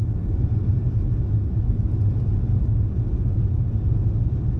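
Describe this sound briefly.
Boeing 737-700's CFM56-7B engines heard inside the cabin from a window seat by the engine: a steady rumble with a thin whine.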